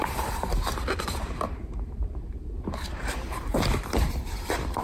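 Handling noise of a hardcover picture book being lowered and closed: soft rustling, with a few light knocks about four seconds in.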